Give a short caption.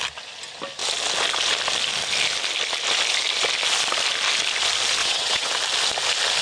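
Whole small pond fish frying in hot mustard oil in a kadai.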